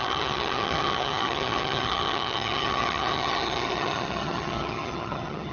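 Queensland Rail electric suburban train running past on the rails, with a steady high whine over the wheel and rail noise. The sound fades in the last second or so as the train moves away.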